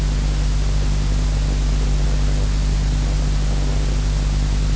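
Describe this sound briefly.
Steady hiss and low hum of a speech recording's background noise.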